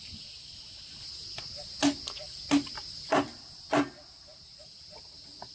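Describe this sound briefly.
Heavy cleaver chopping boiled chicken on a thick wooden chopping block.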